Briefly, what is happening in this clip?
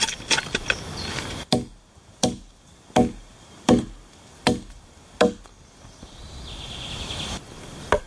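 A hatchet chopping into fresh logs, stripping bark and cutting notches.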